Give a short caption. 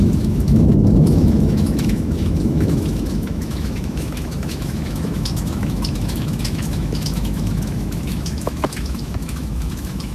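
Thunder rumbling.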